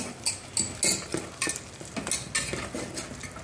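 Wire whisk stirring wheat flour and water into batter in a stainless steel bowl, clicking and scraping against the metal sides in an irregular run of strokes, roughly three a second.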